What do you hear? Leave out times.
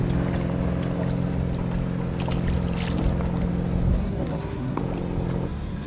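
A small boat's motor humming steadily, its pitch shifting a few times, with gusts of wind buffeting the microphone.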